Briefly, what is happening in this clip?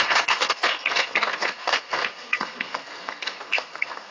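Applause from a small audience.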